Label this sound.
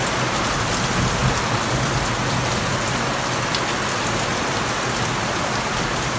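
rain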